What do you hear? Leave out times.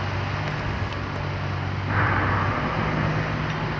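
Komatsu PC300 hydraulic excavator's diesel engine running steadily under load.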